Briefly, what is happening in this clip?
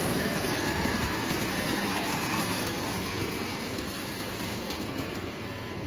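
Marx tinplate toy train running on three-rail O gauge tubular track.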